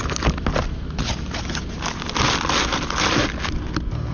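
Plastic-wrapped grocery packs crinkling and rustling as they are stuffed into a motorcycle saddlebag, with sharp clicks and knocks of the items and the bag. The rustling is densest a little past the middle.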